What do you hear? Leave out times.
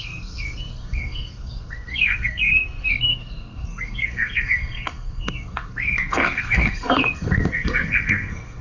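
Small songbirds singing and calling in short repeated phrases.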